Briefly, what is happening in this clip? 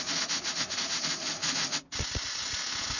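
MIG welder arc running while a bead is laid around a joint in a 3-inch steel exhaust pipe.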